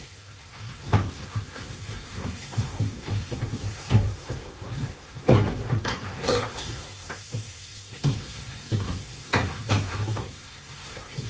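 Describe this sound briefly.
A metal utensil stirring and scraping in a frying pan, with repeated clinks and knocks against the pan over the hiss of food sizzling.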